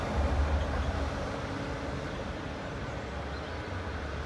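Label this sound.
train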